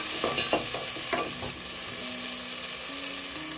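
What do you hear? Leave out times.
Garlic and ginger paste sizzling in hot oil with fried onions in an aluminium pot, stirred with a wooden spoon that clicks and knocks against the pot.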